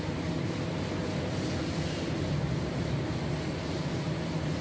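Steady machinery drone with a low, even hum that does not change.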